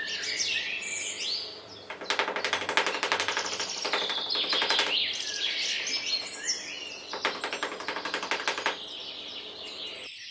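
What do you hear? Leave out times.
Small birds chirping and twittering in a busy, continuous chorus.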